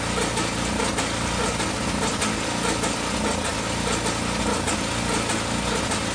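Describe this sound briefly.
The Model R's two-cylinder, horizontally opposed pony motor is running and cranking the big two-cylinder diesel while oil pressure builds.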